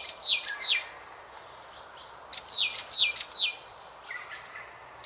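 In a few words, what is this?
songbird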